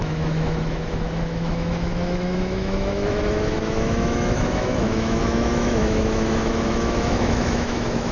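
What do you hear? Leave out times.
BMW S1000R inline-four engine running under way, with steady wind noise on the microphone.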